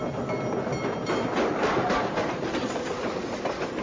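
Nickel Plate Road No. 587, a 2-8-2 Mikado steam locomotive, running past close with its train, the wheels clacking over the rail joints from about a second in. It is loudest about two seconds in.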